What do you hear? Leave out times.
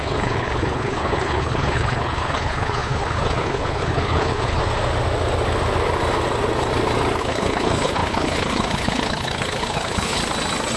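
A pair of Class 20 diesel locomotives, each with an English Electric 8SVT engine, run under power hauling a train as they draw closer, with a steady, throbbing engine beat that grows louder.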